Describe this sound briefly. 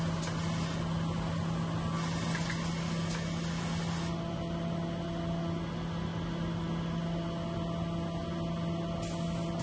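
Foggiato Montex automatic industrial sewing unit running, with a steady motor hum throughout.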